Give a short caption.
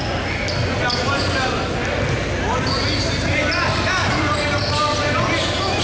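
A basketball bouncing on a hardwood gym court, with players' and onlookers' voices echoing around a large hall.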